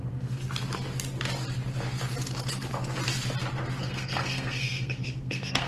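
Irregular rustling and crinkling with small clicks close to the microphone, getting busier towards the end, over a steady low electrical hum.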